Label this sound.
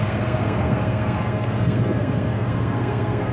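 crane rigging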